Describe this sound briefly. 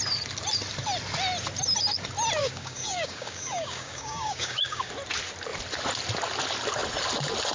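Eight-week-old Deutsch Langhaar puppies whimpering, a string of short, high, falling whines.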